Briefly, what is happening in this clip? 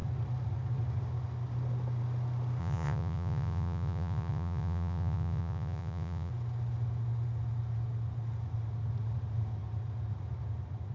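2011 Corvette Z06's 7.0-litre LS7 V8 running hard on a track lap, heard from outside the car at the front with wind rush.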